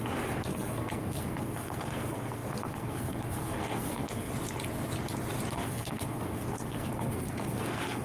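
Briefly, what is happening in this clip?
Welsh corgi chewing and smacking its lips as it eats fish from a hand: a string of soft, irregular wet clicks.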